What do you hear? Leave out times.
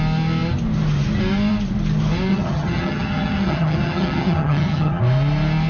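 Racing car engine heard from inside the cabin, revving up and falling back again and again through gear changes and corners, with tyres skidding on loose gravel.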